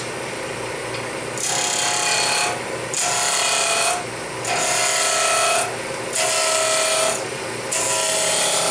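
Wood lathe running with a steady hum while a hand-held turning tool cuts into a spinning square glued-up block, rounding it down in five rough scraping passes of about a second each, starting about one and a half seconds in.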